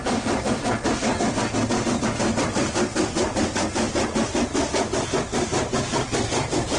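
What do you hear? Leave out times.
Steam-hauled coal train running steadily, with a fast, even rhythm of beats that keeps on without a break.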